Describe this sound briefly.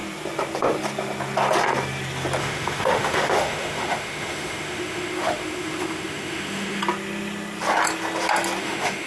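Hands handling and opening a cardboard box: irregular scrapes, taps and rustles of cardboard.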